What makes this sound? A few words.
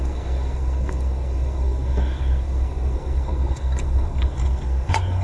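tackle box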